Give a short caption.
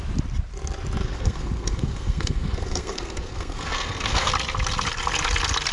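Water pouring from a plastic jerrycan into a plastic bowl.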